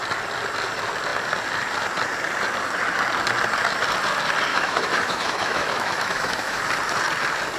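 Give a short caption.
Model railway train running along the track, heard close up from a camera riding on a wagon behind a model Class 31 diesel: a steady whirring rumble of wheels and motor, with a few sharp clicks.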